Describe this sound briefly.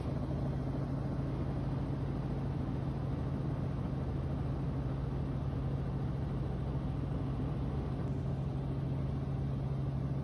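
Helicopter engine and rotor drone heard inside the cabin, loud and steady with a deep hum.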